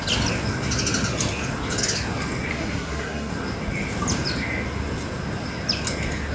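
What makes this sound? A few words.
sparrow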